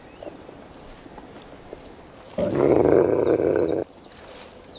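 A gray wolf snarls once, a harsh burst of about a second and a half starting a little before the middle: a warning over food while the pack feeds on a carcass. Faint bird chirps sound in the background.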